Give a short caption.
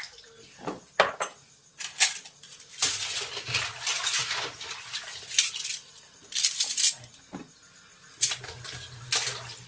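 Dishes and cutlery being washed by hand in a sink: repeated clinks and clatters of plates, cups and spoons, with water splashing.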